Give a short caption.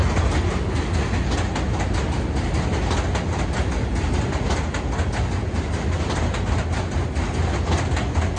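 R160 New York City subway train pulling out of the station and passing close by, with a steady rumble and wheels clattering over the rail joints, the clatter coming faster as it gathers speed.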